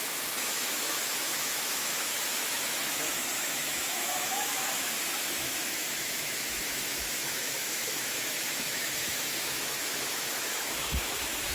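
Steady rush of a waterfall, water pouring and trickling down a rock face. A single thump about eleven seconds in.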